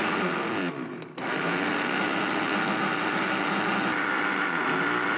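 Electric kitchen blender running, mixing a liquid cake batter of eggs, oil, sugar and milk. It starts sharply and dips briefly about a second in, then runs on steadily.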